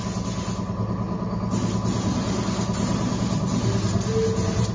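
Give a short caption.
Pneumatic paint spray gun hissing as it sprays paint onto a car body. The hiss stops for a moment several times as the trigger is let off, over a steady motor hum.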